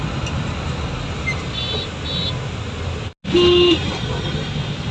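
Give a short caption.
Busy road traffic with vehicle horns honking over steady engine and road noise.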